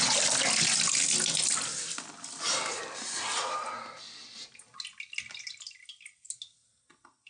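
Bathwater splashing and streaming as a man in a bathtub splashes it over himself: a sudden loud splash, two more washes of water a few seconds later, then dwindling to scattered drips.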